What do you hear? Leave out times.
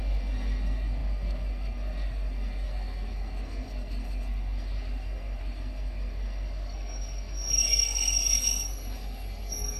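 A diesel train running past with a steady low rumble.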